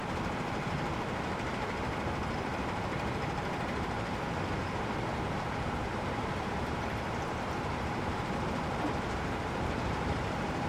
Málkov, Czech Republic - Nástup mine - Conveyer belt
The sound at the start of the coal's long (sometimes kilometers) conveyer belt journey to the grinding plant. Here the lumps are crushed to a uniform 6cm size appropriate for burning in power stations